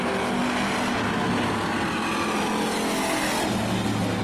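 Demo race cars' engines running hard around an oval track, a loud steady drone that cuts off abruptly near the end.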